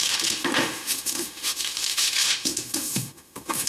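Paper crinkling and a pen scratching across a paper form, in quick irregular strokes.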